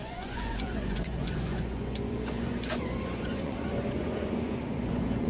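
Car engine and road noise heard from inside the cabin while driving. The low rumble strengthens about half a second in and the engine note rises slowly as the car gathers speed, with a few sharp clicks over it.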